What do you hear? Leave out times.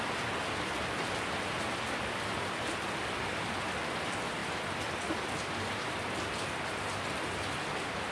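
Heavy rain falling steadily on a wet concrete yard and the plants around it, an even hiss that does not let up.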